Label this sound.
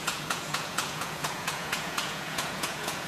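metal tapping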